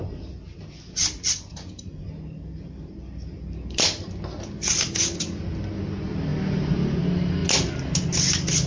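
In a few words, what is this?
desoldering pump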